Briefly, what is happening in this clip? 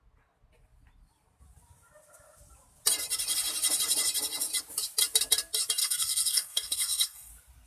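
An empty aluminium wok being scraped or wiped inside.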